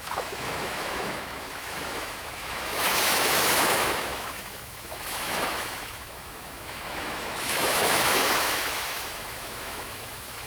Sound of the waves
Zoom H2n MS+XY
福建省, Mainland - Taiwan Border, November 2014